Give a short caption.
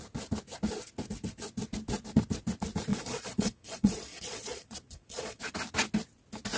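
Close hand work on model scenery materials.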